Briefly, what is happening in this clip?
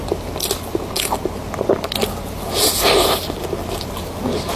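Close-miked chewing and biting of soft cream sponge cake eaten from a spoon: many small mouth clicks.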